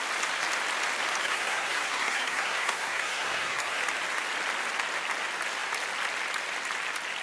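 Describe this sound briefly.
Crowd applauding.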